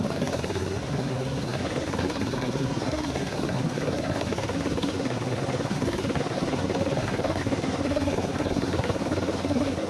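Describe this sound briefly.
Older vehicle's engine idling as it warms up after a cold start, heard from inside the cab.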